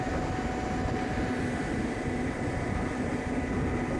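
Large mobile boat hoist (travel lift) running: a constant engine drone with a thin steady whine over it.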